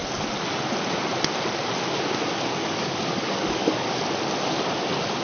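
Creek water running steadily, with a single sharp click about one and a half seconds in.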